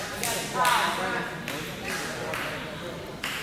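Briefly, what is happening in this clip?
Indistinct shouting from spectators and coaches, echoing in a large gymnasium, with a few short sharp sounds from the wrestling action.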